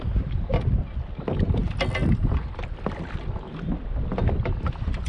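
Wind buffeting the microphone and water lapping against a kayak's hull, with scattered small knocks and a brief hiss about one and a half seconds in.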